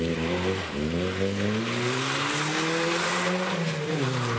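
Rally car's engine revving hard as the car slides through a turn on loose dirt, its pitch jumping up at the start, climbing steadily, then dipping about four seconds in before rising again. A hiss of dirt and gravel under the sliding tyres runs beneath it, strongest in the middle.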